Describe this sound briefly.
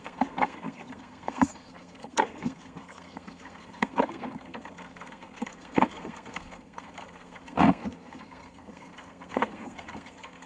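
Windshield wipers sweeping a rain-wet windshield, heard from inside a car.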